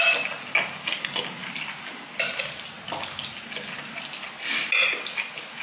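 A metal spoon clinking and scraping against a ceramic bowl while stirring and scooping saucy macaroni goulash: three sharp clinks, the last one loudest near the end. Soft, wet chewing and mouth sounds fill the gaps between them.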